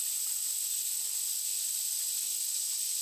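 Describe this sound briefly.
Insect chorus.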